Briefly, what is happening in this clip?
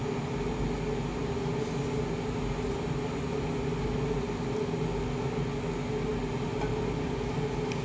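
Steady machine hum from a running household appliance, a constant low drone with a few fixed tones, with a few faint light clicks now and then.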